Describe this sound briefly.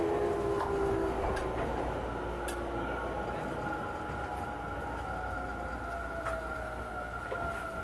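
Tokyo Metro 10000-series electric train running on the rails: steady running noise with sharp clicks of the wheels over rail joints.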